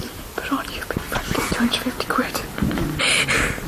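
Hushed whispering close to the microphone, with a louder breathy burst about three seconds in.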